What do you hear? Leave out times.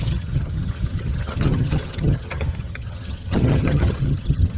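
Mountain bike rolling fast over a dirt singletrack: tyre rumble and the bike rattling over bumps, with wind buffeting the camera microphone.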